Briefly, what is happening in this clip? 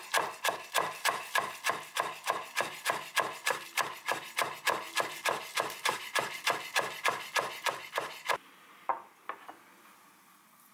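Kitchen knife chopping green onions on a wooden cutting board.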